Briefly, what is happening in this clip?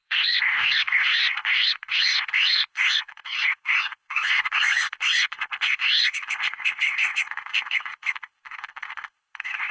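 Yellow-vented bulbuls (trucukan) chattering noisily, a lure call for trapping.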